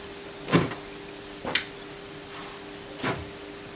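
Hands patting and smoothing a knit sweater flat on a wooden table: four short separate pats and swishes, roughly a second apart, over a faint steady hum.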